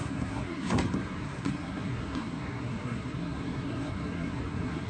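A single sharp plastic snap about a second in as a plastic under-tray corner piece is popped off a car's underbody by hand, over a steady low hum.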